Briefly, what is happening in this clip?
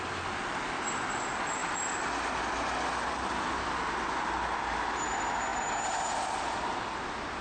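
Road traffic noise from a busy street.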